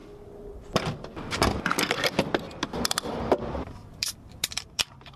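Plastic being handled: crinkling and crackling with sharp clicks and knocks. It starts about half a second in, after a faint steady hum, and goes on in fits to the end.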